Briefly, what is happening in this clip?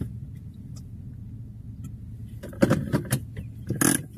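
Inside a car: low rumble of the car moving slowly over rough dirt, fading as it comes to a stop.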